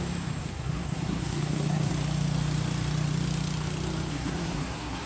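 An engine running steadily with a low hum, growing a little louder about a second in and easing off near the end.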